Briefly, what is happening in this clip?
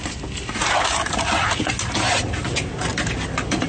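Irregular sharp knocks of a large knife cutting through a tuna head on a wooden log chopping block, over a low steady background rumble.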